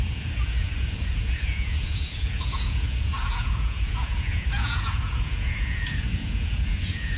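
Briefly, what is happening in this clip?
Scattered short bird calls.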